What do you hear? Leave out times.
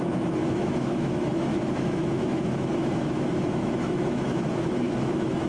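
Steady cabin noise inside a Boeing 737-800 in flight: an even, low roar of its CFM56 jet engines and the airflow past the fuselage.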